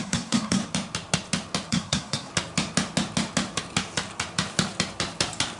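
Steady rapid tapping, about five even taps a second, as a paper flour bag is tapped to shake flour out in a slow trickle into a stainless steel bowl.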